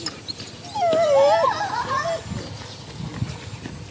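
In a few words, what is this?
dog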